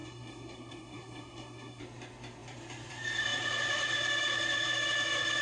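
WEN 10-inch benchtop bandsaw (model 3962) running with a steady hum. About three seconds in, the blade enters a camphor log and the sound gets louder, with a high steady whine as it rips a long cut.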